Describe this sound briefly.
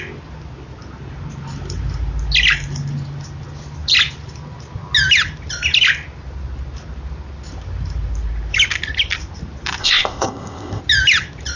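Pet budgerigars giving short, sharp chirps and squawks at irregular intervals, a few of the calls with a quick warble.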